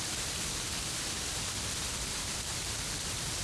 Tempelhofer Park, Berlin - wind in a hazelnut bush
the sound of wind in leaves becomes harsh in autumn
(Sony PCM D50, DPA4060)